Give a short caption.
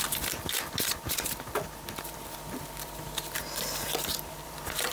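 Oracle cards being handled and shuffled by hand: irregular taps, clicks and card slaps, over a steady low hum.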